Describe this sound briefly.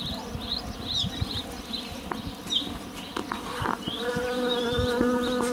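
Honeybees buzzing while foraging at flowering boxwood.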